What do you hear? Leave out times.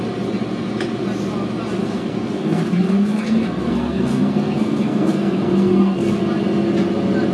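Diesel engine of a 2007 Orion VII city bus heard from inside the passenger cabin.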